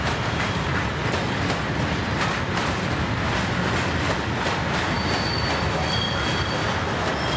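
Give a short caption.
Freight train of tank wagons rolling past, a steady loud rumble and clatter of wheels on the rails.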